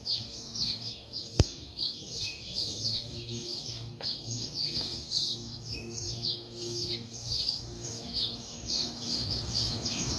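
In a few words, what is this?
bird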